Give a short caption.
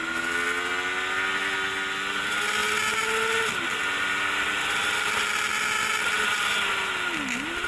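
Kawasaki ZXR400 inline-four racing engine at high revs, its pitch rising and falling continuously as the bike is ridden hard.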